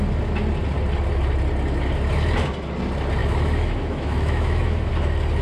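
Tractor engine running steadily under load, driving a Patz TMR feed mixer through its PTO while the mixer's side conveyor discharges feed into the bunk. It is a low, steady drone with mechanical clatter over it, easing briefly about two and a half seconds in.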